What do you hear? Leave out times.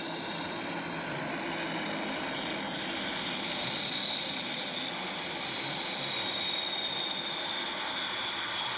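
Large radio-controlled scale model of a Transall C-160 taxiing on its two propeller engines: a steady propeller drone.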